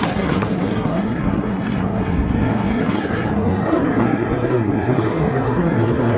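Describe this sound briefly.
Jet engine noise from four US Navy Blue Angels F/A-18 Hornets flying a formation loop.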